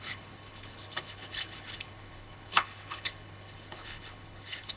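Kitchen knife cutting tomato into cubes on a cutting board: faint, irregular taps of the blade meeting the board, the clearest a little under three seconds in.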